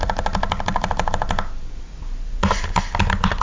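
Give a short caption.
Azio Cascade Slim low-profile mechanical keyboard, with pre-lubed switches and dampers, being clacked in rapid runs of keystrokes with short pauses between, the spacebar among the keys struck.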